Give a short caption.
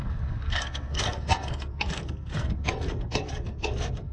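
Ratchet chain binder being cranked to tighten a tie-down chain on a bulldozer.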